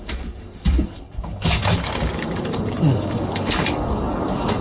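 Handling noise of a phone camera being carried and moved: scattered clicks and knocks, about five in all, over a steady background hiss that grows fuller about two seconds in.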